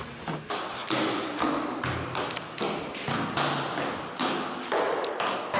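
Footsteps on a hard floor at a walking pace of about two steps a second. Each step echoes briefly in a concrete car park.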